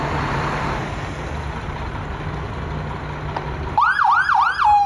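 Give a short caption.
Fire engine's diesel engine rumbling as it pulls out.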